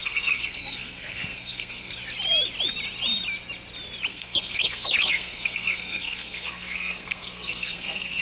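A chorus of small birds chirping and calling, with many short high chirps overlapping throughout and a louder flurry of calls about four to five seconds in.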